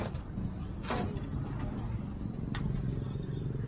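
Steady low rumble of road traffic and engines, crossed by a few short, sharp knocks and clatters of scrap wood being thrown into a dump truck's bed.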